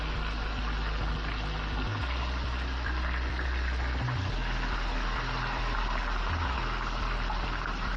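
Battered chicken breasts deep-frying in hot oil in a stainless steel pan: a steady crackling sizzle of bubbling oil. It drops out for a moment near the end.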